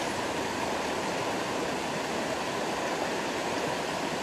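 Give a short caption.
Shallow rocky river running steadily over stones, an even, unbroken water noise.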